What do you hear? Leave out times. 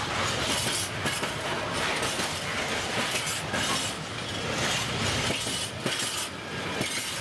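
Container freight wagons rolling past at speed, their steel wheels clattering over rail joints in a steady clickety-clack.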